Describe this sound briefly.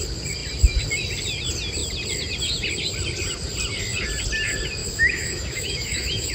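Silence.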